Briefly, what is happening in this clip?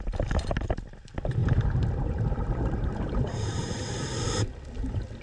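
Underwater audio of a spear shaft, speargun and speared gag grouper being handled.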